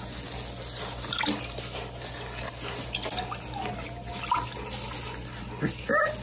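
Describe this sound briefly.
Young puppy whining and whimpering in short, squeaky high cries, complaining at being bathed.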